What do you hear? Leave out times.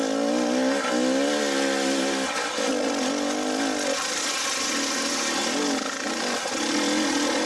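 Dirt bike engine running under load on a rocky trail, its pitch rising and falling continually as the throttle is opened and closed.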